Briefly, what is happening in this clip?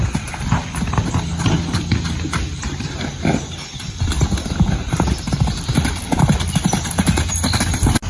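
Buckskin pony's hooves beating on grass turf as it trots and canters loose, a running series of dull hoofbeats.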